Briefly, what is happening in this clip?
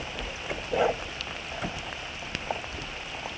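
Steady hiss of rain and river current with scattered sharp ticks.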